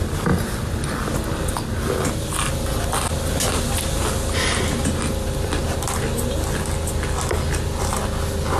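Chewing and crunching of baked cornstarch with sharp crunchy clicks every second or two, and fingers pressing into loose cornstarch powder, over a steady low hum.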